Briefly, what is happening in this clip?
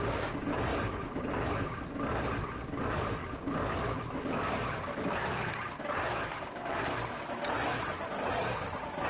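Ford 7.3L Powerstroke turbo-diesel V8 catching with the pedal floored.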